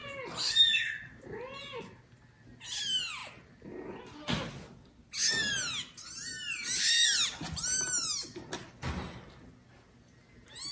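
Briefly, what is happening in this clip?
Several newborn kittens meowing loudly, a run of high-pitched calls that often overlap, with short pauses between bouts: the kittens are crying for their mother.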